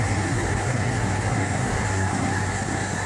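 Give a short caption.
Steady low hum of motor-vehicle noise, even and unchanging, with no sudden sounds.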